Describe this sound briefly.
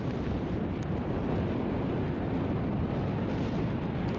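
Steady wind buffeting the camera microphone on a moving chairlift ride, a loud, rushing noise.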